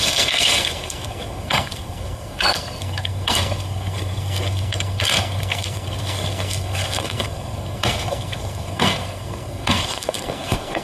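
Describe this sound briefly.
Hatchet chopping into the trunk of a small standing tree.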